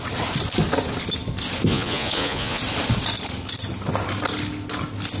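Coiled-spring door stop being mouthed and tugged by a puppy, twanging and rattling in irregular sharp metallic snaps with a brief ringing buzz, about two a second.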